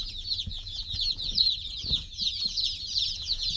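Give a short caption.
A large brood of day-old chicks peeping without pause, many short falling cheeps overlapping into one high chorus.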